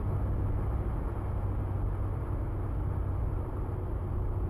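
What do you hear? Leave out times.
Steady engine and road noise of a moving car, with a low rumble.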